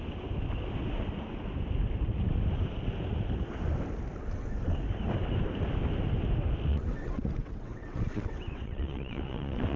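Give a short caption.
Strong wind buffeting the microphone over breaking surf.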